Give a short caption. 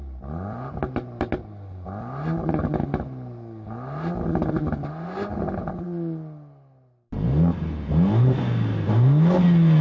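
A Volkswagen Golf R's turbocharged 2.0-litre four-cylinder revved repeatedly at standstill through its quad exhaust, with sharp pops and crackles among the blips.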